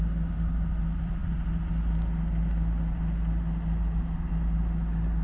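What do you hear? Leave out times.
Wind rumbling on the microphone during a walk in wet, windy weather, with a faint hiss.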